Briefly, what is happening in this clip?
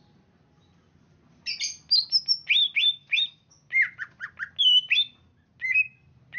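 Male green leafbird (cucak ijo) singing in quick runs of short chirps and whistled notes that slide up and down.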